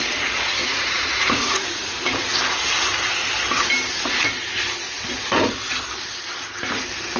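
Mutton pieces frying in masala, sizzling in a hot metal pot while being stirred with a spatula, with scraping clicks against the pot and one sharp knock about five seconds in.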